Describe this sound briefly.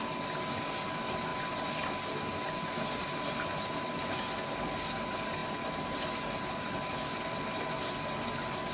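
LG VC2 front-loading washer-dryer taking in water for its final rinse: a steady rush of water pouring into the drum over the wet duvet, with a thin constant tone running beneath it.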